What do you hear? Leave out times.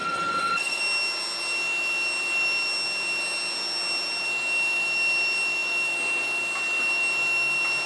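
Pipe-elbow factory machinery running: steady mechanical noise with high-pitched electrical whines from the heating and forming equipment.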